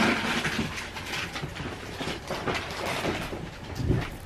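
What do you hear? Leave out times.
Scattered rustling and light knocks from a person moving about a small room and handling things, throwing something into a trash can.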